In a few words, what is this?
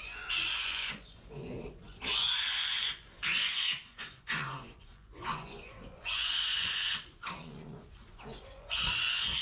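piglet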